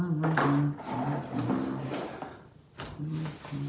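A man's low voice with unclear words, alongside rustling and handling of a nylon backpack, with a short click about three seconds in.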